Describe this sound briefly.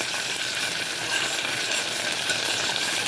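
Butter melting and sizzling in a stainless steel pot over low heat, stirred with a metal spoon that clinks and scrapes against the pot.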